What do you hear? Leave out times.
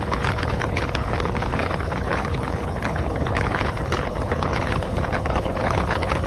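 Wind buffeting a handlebar-mounted phone's microphone, with road and tyre noise, as a Zero FX electric motorcycle cruises at about 42 mph.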